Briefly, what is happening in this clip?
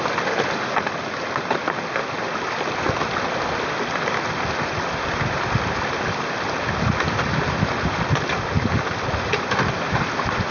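Shallow mountain stream rushing steadily around snow-covered boulders and ice.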